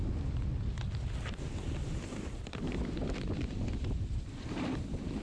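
Wind buffeting the microphone as a snowboard rides through fresh snow, with the board's edges scraping and hissing over the snow in short strokes and a louder swish about four and a half seconds in.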